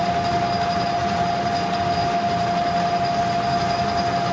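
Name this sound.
metal lathe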